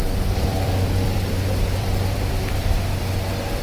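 A small motor humming steadily at a constant pitch, over a low, unsteady rumble.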